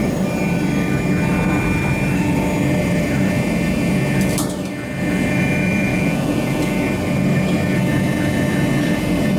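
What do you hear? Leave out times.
Bronneberg alligator shear for catalytic converters running steadily, its electric motor and hydraulic drive humming.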